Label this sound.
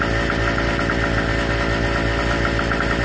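engine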